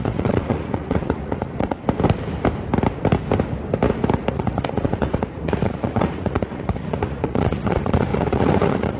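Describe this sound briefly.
Fireworks going off.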